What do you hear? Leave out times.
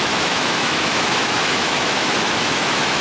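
Waterfall cascading over rocks: a loud, steady rush of falling water.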